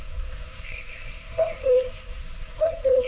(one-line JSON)
{"title": "Teteven, Bulgaria - Cuckoo bird singing", "date": "2021-05-23 12:16:00", "description": "A cuckoo bird cuckooing in the Balkan mountain. Recorded with a Zoom H6 with the X/Z microphone.", "latitude": "42.94", "longitude": "24.27", "altitude": "844", "timezone": "Europe/Sofia"}